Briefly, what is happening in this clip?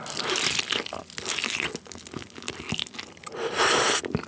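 Close-miked eating of a sauced fried-chicken drumstick.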